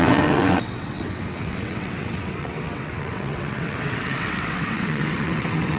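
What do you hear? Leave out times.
Steady vehicle engine and road noise with a low hum that grows slowly stronger.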